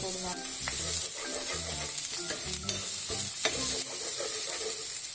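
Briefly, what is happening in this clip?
Ginger-garlic, mustard seeds, urad dal and curry leaves sizzling in sesame oil in a non-stick frying pan, with a steel spoon stirring and scraping against the pan in scattered clicks.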